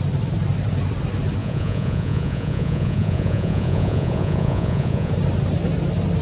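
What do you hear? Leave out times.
Steady, high-pitched drone of an insect chorus, unbroken throughout, over a faint low hum.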